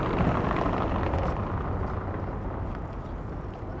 Berlin: Vermessungspunkt Friedel- / Pflügerstraße - Klangvermessung Kreuzkölln ::: 13.02.2011 ::: 17:57
Berlin, Germany